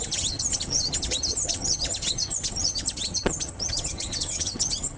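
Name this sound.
songbird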